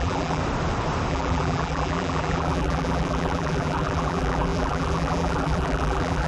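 NASA Space Launch System five-segment solid rocket booster firing on a horizontal static test stand: a steady, loud rush of noise, heaviest in the low end.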